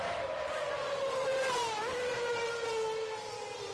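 2008 McLaren MP4-23 Formula One car's Mercedes 2.4-litre V8 engine running hard down the street. It gives one long, loud note whose pitch slowly falls, with a brief dip and recovery about halfway through.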